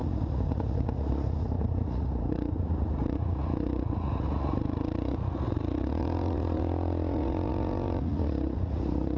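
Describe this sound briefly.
Three-wheeled ATC's engine heard from the rider's seat, running hard under racing load with the revs rising and falling continuously.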